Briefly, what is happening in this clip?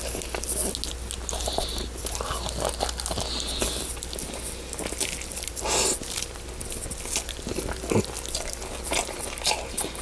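Close-up crunching and chewing as a person bites into crispy garlic chicken.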